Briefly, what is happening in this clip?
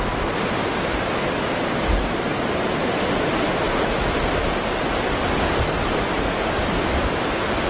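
Ocean surf breaking and washing up a flat sandy beach, a steady rushing noise.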